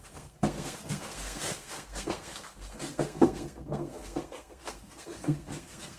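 Cardboard box and plastic packaging rustling and crinkling as hands dig through a shipping box, a run of irregular crackles and scrapes.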